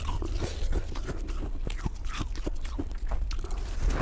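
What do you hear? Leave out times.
Close-miked crunching of fresh snow being bitten and chewed: a dense run of crisp crunches.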